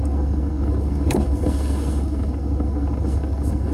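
Steady low rumble of a GM pickup running, heard from inside the cab. Two sharp clunks, one about a second in and one near the end, as the NP241-C transfer case's floor shift lever is moved to engage four-wheel drive.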